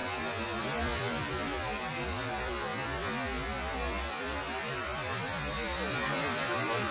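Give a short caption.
Electric 1:10 RC touring cars racing, the thin high whine of their brushless motors rising and falling as they accelerate and brake, over a steady low hum.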